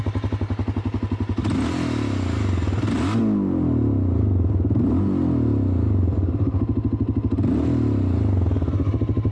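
Zero electric motorcycle ridden over a rough dirt and gravel track: a whine that rises and falls with the throttle, over clatter and knocks from the stony surface. A short burst of hiss comes about two seconds in.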